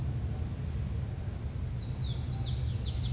Soundscapes > Urban
Field recording in the botanical garden of Rio de Janeiro. Date: 2025/12/01 Time: 9 am Recorder: Rode Wireless Pro w. internal microphones